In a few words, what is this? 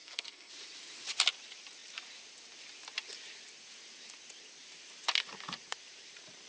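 outdoor ambience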